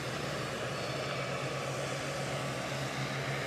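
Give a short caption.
Boeing 777-300ER's twin GE90 jet engines running at taxi idle: a steady low drone under a broad hiss, swelling a couple of times along the way.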